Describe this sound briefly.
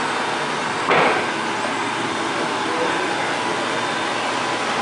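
Wood-chip stoker boiler plant running: a steady hum of its fan and feed-screw gear motors.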